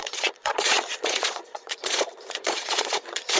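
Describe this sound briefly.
Crumpled newspaper and plastic packing rustling and crinkling as hands dig through a cardboard box.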